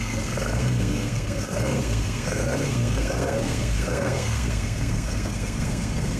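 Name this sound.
car engine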